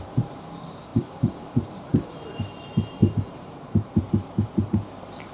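Marker pen writing on a whiteboard, heard as a faint, irregular run of well over a dozen soft, dull taps as each letter is stroked onto the board.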